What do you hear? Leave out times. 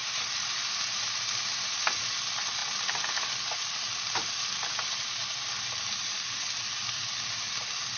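Chicken pieces sizzling steadily as they brown in a non-stick frying pan, with a spatula stirring and now and then clicking against the pan.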